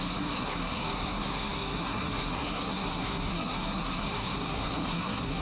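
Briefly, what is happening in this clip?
Steady drone of farm machinery: a John Deere S680 combine harvesting corn while its unloading auger pours grain into a grain cart, heard with the tractor towing the cart. It is an even hum with several held tones over a hiss, with no change in pace.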